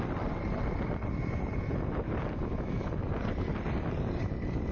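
Wind buffeting the microphone, with the faint high engine note of racing karts running in the distance.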